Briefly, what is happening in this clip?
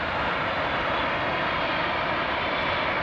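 Jet engines of a Boeing 747-400 freighter slowing down on the runway after landing.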